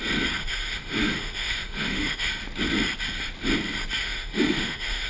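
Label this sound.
breathing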